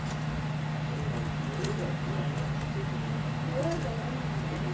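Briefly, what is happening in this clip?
A steady low hum.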